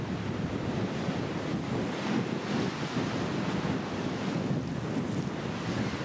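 Strong wind buffeting the microphone in loud, uneven gusts, over choppy waves washing against the shoreline rocks.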